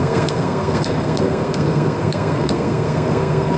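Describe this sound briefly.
Grease gun being pumped into a zerk fitting on the tractor's three-point hitch side link.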